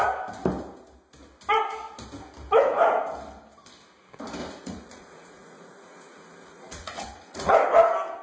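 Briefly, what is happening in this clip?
A dog barking repeatedly in short, sharp barks.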